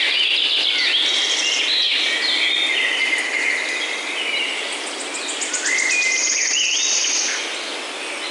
Kongens Lyngby, Danmark - Birds, Spring Symphonie
The sound of energetic and happy birds, early spring, some bypassing flyes now and then. Øivind Weingaarde.
Recorded with zoom H6 and Rode NTG 3